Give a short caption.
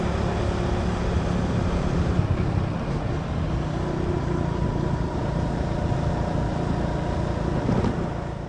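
Motorcycle engine running under way.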